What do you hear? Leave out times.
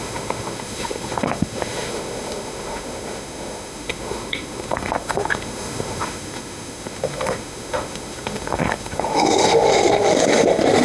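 Close-miked eating sounds of drinkable konjac jelly: scattered wet mouth clicks.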